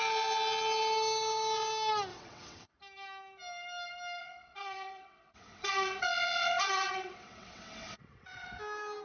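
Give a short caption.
French electric trains' horns sounding in a string of blasts.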